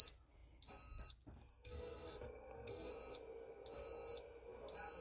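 Instant Pot Duo Crisp electric pressure cooker beeping six times, about once a second, in high-pitched half-second beeps: the signal that the pressure-cooking cycle has ended.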